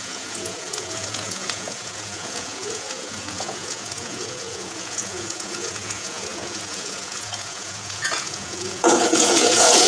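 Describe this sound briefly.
Oil sizzling in an aluminium pot as cumin seeds and ground spices fry, with scattered light clicks.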